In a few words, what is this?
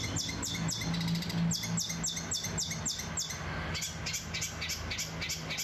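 shrike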